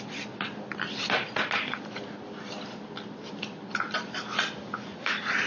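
A sheet of paper being folded in half and creased by hand, with short rustles and sharp crackling clicks. The loudest clicks come in a cluster about a second in, with more near the end.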